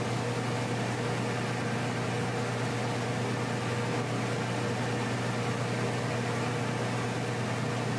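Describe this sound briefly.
Rice mill machinery running: a steady low motor drone with a fainter steady tone above it, over an even rushing noise, with no change in level.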